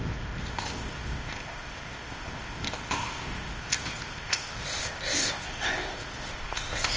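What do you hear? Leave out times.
A person chewing food close to the microphone.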